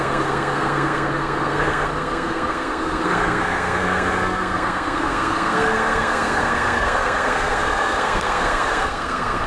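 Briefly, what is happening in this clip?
Porsche 911 Carrera 4's 3.6-litre flat-six exhaust, heard close to the tailpipes, at highway speed.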